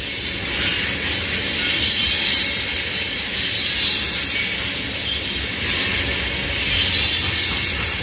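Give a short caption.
Loaded tank cars of a freight train rolling past: a continuous rumble and rattle of steel wheels on rail that swells and fades gently as the cars go by, with thin steady high-pitched tones above it.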